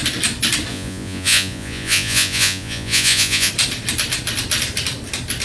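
Cleaning pad wiping a Springfield Hellcat 9mm pistol, around the magazine well: faint, quick, irregular scratchy strokes and light clicks of the pad and gloved hands against the gun.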